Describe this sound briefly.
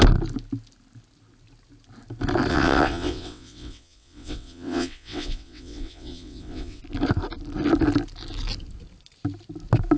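Underwater water noise.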